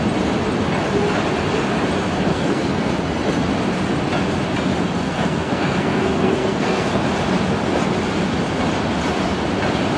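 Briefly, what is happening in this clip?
Freight cars (boxcars and covered hoppers) rolling past steadily, their wheels clattering over the rail joints.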